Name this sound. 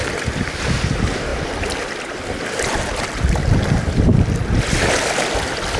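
ocean waves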